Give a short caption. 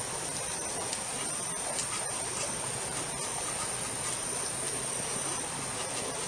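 Forest ambience: a steady, high-pitched insect drone over an even hiss.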